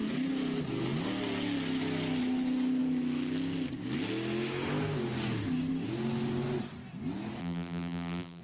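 Mega mud truck's engine revving hard and unevenly, its pitch climbing and dropping several times as the throttle is worked over the jumps and bumps of a dirt track, with a steady hiss of tyres and flung dirt over it. The engine falls away briefly near the end, then revs up once more.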